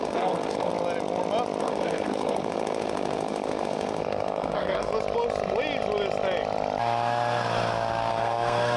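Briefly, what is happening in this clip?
Echo PB-2520 two-stroke handheld leaf blower running just after a cold start.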